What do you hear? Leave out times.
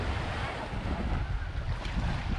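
Small waves washing on the sand at the water's edge, with wind buffeting the microphone and faint distant voices of beachgoers.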